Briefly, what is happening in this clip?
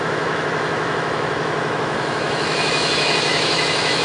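Steady, loud machine noise, a hiss over a low hum.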